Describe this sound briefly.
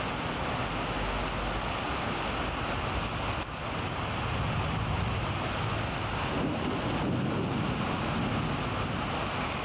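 Thunderstorm: steady hiss of heavy rain and wind.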